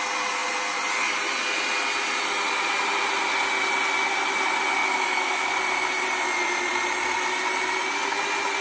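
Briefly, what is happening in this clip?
Bosch GKE 35 BC electric chainsaw, with its side-mounted motor and 1.6 kW rating, starting on its soft start.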